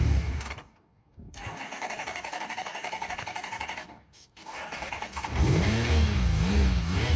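Honda CBX's six-cylinder engine being started on starter fluid after years of sitting: a short burst of firing, then steady fast cranking, and about five and a half seconds in it catches and runs, the revs rising and falling as the throttle is worked.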